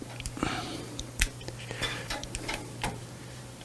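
A few faint clicks and taps of a microwave door micro switch being handled and pressed into its plastic holder, the loudest about one and a half seconds in, over a faint steady hum.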